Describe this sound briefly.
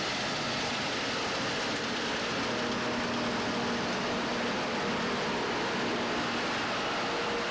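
Cameco two-row whole-stalk sugar cane harvester running steadily as it cuts cane, its engine and machinery making a loud, even noise throughout.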